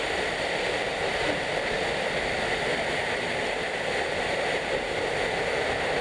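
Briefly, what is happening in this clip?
Waterfall pouring down close by: a loud, steady rush of falling water and spray.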